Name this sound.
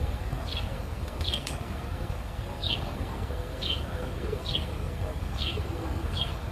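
bird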